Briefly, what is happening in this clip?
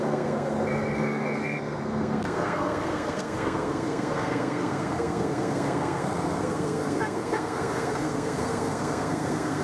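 Motorcade vehicles passing on a wet road: police motorcycle and car engines.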